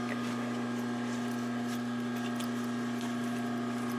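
Steady low electrical hum, with faint soft rustles and ticks of terry-cloth towel being handled.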